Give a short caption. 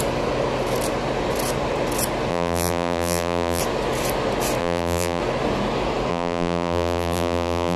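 Nail file rasping back and forth across a fingernail in runs of quick strokes, over the steady whir of a nail dust collector's fan.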